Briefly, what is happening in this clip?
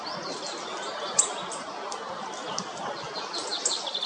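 Small forest songbirds singing and calling, with many quick, high chirps and trills overlapping, over a steady background hiss.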